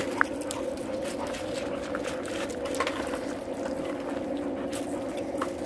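A steady low machine hum runs throughout, with scattered light clicks and crunches from dogs' paws on gravel.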